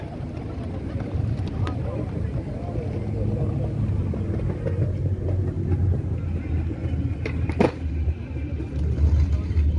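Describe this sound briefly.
A flock of pigeons cooing.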